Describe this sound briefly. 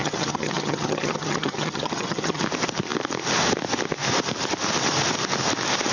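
Heavy monsoon rain pouring onto a flooded street: a steady, dense, crackling hiss of downpour.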